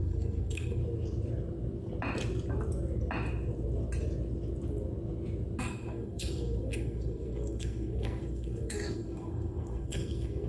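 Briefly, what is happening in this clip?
Metal fork clinking and scraping on a ceramic plate now and then as a whole fried porgy is picked apart by hand to take out its bones: about eight short sharp clicks, spread out, over a faint steady hum.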